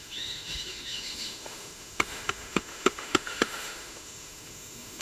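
Rainforest insects keeping up a steady high buzz, with a short burst of high chirping in the first second or so. In the middle comes a quick run of about six sharp knocks, the loudest sounds here.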